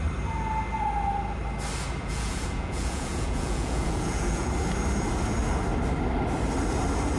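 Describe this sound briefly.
New York City Subway train running over a steady rumble.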